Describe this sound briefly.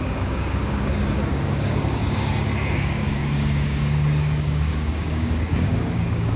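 City road traffic: cars and vans passing and engines running at a busy street crossing.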